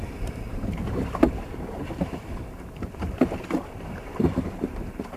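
Wooden oars of a whaleboat being rowed, giving short, irregularly spaced knocks in their rowlocks over a steady low rumble of wind on the microphone.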